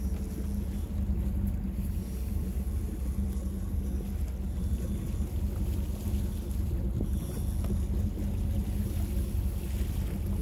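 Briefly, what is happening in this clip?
Fishing boat's engine running steadily at trolling speed, a constant low hum, with wind on the microphone.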